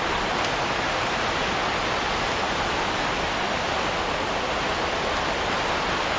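Steady rushing of water pouring over a small waterfall or weir, with a faint click just after the start and another near the end.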